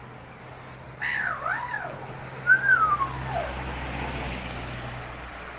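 Australian magpie calling: a wavering call that dips and rises in pitch, then about a second later a whistled note sliding down in pitch. A passing vehicle's low engine hum runs underneath, growing louder in the second half.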